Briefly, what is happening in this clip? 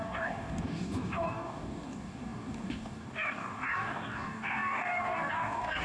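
A pack of beagles baying, the sign of hounds running a rabbit on scent. A few scattered calls come first.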